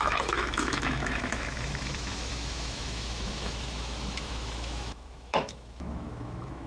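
Lager poured from a can into a glass: a splashy, gurgling pour at first, settling into a steady fizzing hiss as the glass fills with foam. The sound cuts off suddenly a little before five seconds in, and a single sharp click follows.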